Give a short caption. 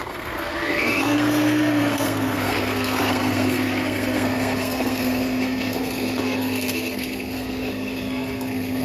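Worx 40V cordless electric lawn mower: a few knocks as it is wheeled.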